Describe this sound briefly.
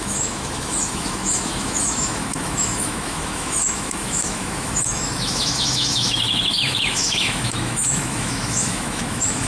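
Outdoor ambience.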